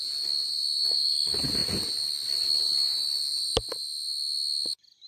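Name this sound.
insect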